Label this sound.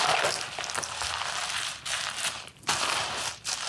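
soap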